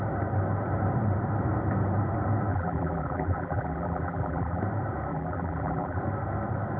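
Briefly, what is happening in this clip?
Steady drone of a moving vehicle's engine and road noise, heard on board, with a few faint ticks.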